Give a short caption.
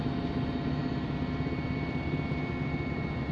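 Helicopter in flight, heard from inside the cabin: a steady drone of engine and rotor with a few steady whining tones.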